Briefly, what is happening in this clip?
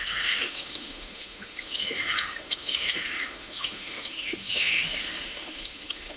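Water running from a tap into a barber's wash sink and splashing irregularly as shampoo is rinsed out.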